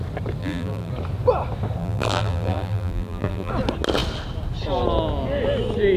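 Two sharp cracks of a cricket bat striking the ball in the practice nets, about two seconds apart, the second a quick double crack.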